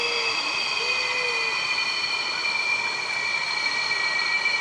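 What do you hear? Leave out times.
Twin General Electric F404 jet engines of an F/A-18D Hornet taxiing: a steady jet whine, two high tones slowly rising and falling over a loud rush of exhaust noise.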